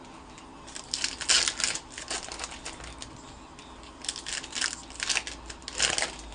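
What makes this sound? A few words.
card pack wrapper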